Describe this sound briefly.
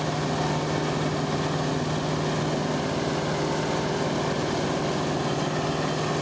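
Claas forage harvester running steadily while chopping maize, with the tractor hauling the trailer alongside, a continuous engine drone with a low hum.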